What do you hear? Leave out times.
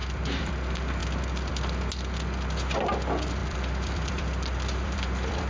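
Burning wood crackling and popping, with irregular sharp snaps over a steady hiss.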